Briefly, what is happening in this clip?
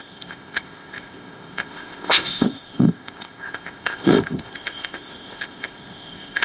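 Scattered small clicks and knocks of fishing tackle being handled in a plastic kayak.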